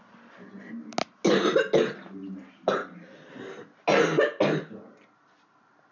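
A girl coughing in three loud bouts, with a sharp click just before the first.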